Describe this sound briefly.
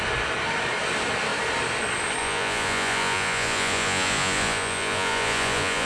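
Steady din of running machinery on a machine-shop floor.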